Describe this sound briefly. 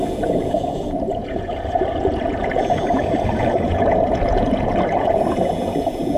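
Scuba diver breathing underwater through a regulator.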